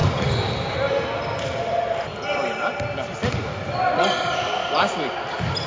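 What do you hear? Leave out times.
Indoor volleyball play: repeated sharp slaps of the ball being passed, set and hit, with players shouting to each other, echoing in a large gym.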